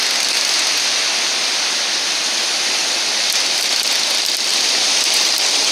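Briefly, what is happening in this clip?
Steady hiss of ocean surf washing on the beach, with a few faint, sharp clicks scattered through it.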